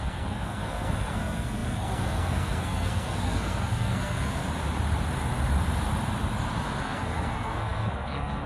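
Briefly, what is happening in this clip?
Road traffic at an intersection.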